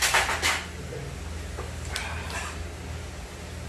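Short bursts of rustling as a fresh lettuce wrap is handled and folded, loudest in the first second, with a weaker burst a couple of seconds in, over a steady low hum.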